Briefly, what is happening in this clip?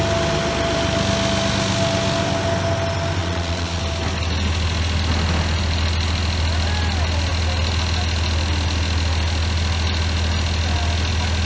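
Engine of a boat travel lift running steadily while it carries and lowers a sailboat in its slings.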